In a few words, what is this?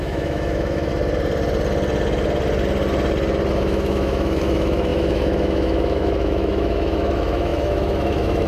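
wood chipper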